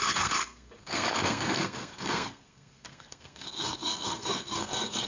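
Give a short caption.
Small hand wire brush scrubbing rust off a cast iron pan. It goes in bouts of fast back-and-forth strokes with short pauses between them.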